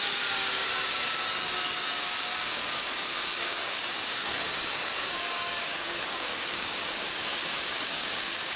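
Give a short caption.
Angle grinder with a thin cut-off disc cutting through the laminated steel core of a microwave oven transformer: a loud, steady grinding with a faint whine that wavers under load.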